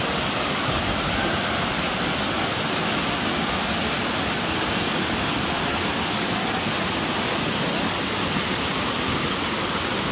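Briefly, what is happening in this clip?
Steady rush of falling water, an even, unbroken noise with no pitch or rhythm.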